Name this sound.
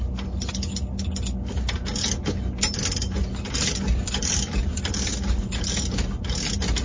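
ratchet wrench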